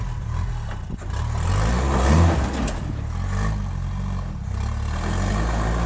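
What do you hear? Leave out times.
First-generation Toyota pickup's engine revving up and down as the lifted truck crawls up a wet dirt-and-rock slope.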